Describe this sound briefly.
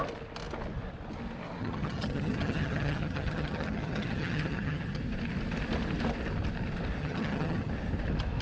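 Trail-riding noise from a Trek Rail 7 mountain bike on a dirt track: wind buffeting the microphone, tyres rolling over the trail and short rattles and knocks from the bike.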